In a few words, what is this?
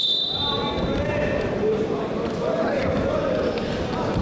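whistle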